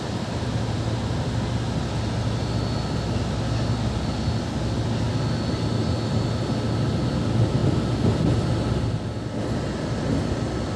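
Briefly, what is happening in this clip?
Interior running noise of a KRL commuter electric train under way.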